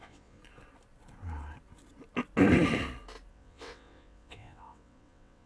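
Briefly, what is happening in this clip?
Small parts being handled and fitted by hand: light scattered clicks and taps as nuts and screws go onto a small motor mount.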